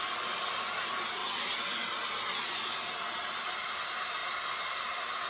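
Gas torch flame hissing steadily as it heats a seized long bolt in its sleeve at the bottom of an outboard's cylinder block.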